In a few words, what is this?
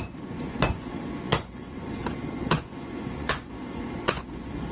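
hammer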